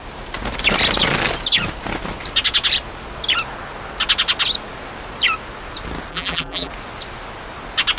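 House sparrows chirping: single short downward-slurred chirps mixed with quick rattling runs of several notes, about a second and a half apart at first, then spaced out. A brief louder rustling burst comes about half a second in.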